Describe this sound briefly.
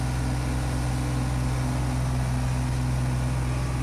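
Parked tanker truck's engine running steadily at idle, a loud, even low hum that does not change.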